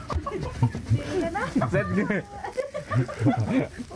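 People talking, with a little chuckling.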